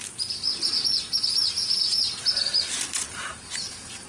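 A small bird singing a rapid, high run of chirps for about two seconds. Near the end come a few sharp crackles of a stiff leaf being split apart by hand.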